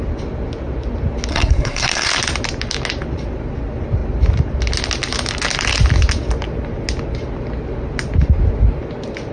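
Small plastic zip-lock sachets of square diamond-painting drills crinkling and rustling as they are held and turned, in several short bursts, with a few soft low bumps from handling about two thirds of the way through.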